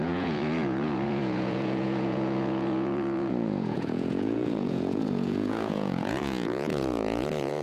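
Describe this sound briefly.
KTM 500 EXC-F dirt bike's single-cylinder four-stroke engine running hard, its pitch repeatedly climbing, dropping and holding as the rider works the throttle along the track.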